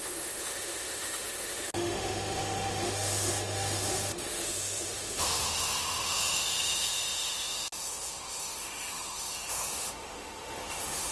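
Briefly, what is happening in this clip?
Bandsaw running and cutting small strips of hardwood, the cutting noise rising and falling over a steady motor hum. Later a belt sander runs with a small hardwood piece held against its belt. The sound changes abruptly several times between cuts.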